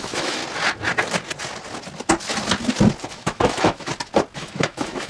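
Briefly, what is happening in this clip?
Cardboard packaging and plastic bubble wrap being handled and pulled off a 3D printer.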